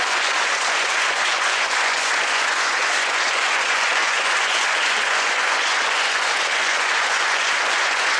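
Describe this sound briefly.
Audience applauding.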